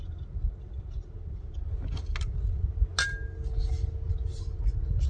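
A few light clinks of small hard objects knocking together; the loudest, about three seconds in, rings briefly.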